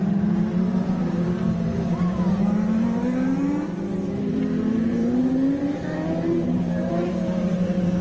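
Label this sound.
race car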